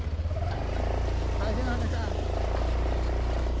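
Motorbike engine running at low speed during a ride, a low rumble that pulses evenly at first and then evens out, with faint voices in the background.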